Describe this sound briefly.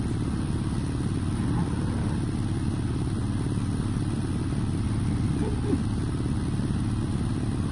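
Fiat 72-93 tractor's diesel engine idling, a steady low rumble.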